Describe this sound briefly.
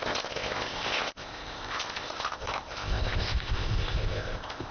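Car tyre rolling onto a water bottle lying on gravel and crushing it, with a dense run of sharp cracks and crackles.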